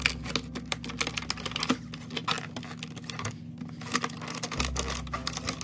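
Plastic blister packaging handled and worked open by hand: a dense run of irregular crackles and clicks.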